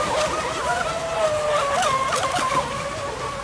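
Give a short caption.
Radio-controlled boat running across a pond, its motor giving a steady high whine that wavers in pitch as the throttle changes.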